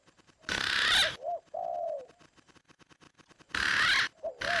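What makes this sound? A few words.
dove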